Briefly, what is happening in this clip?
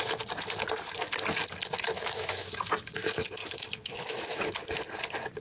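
Close-miked wet chewing and slurping: a man eating tuna kimchi stew with soft tofu and pan-fried pink sausage jeon. Many quick wet clicks.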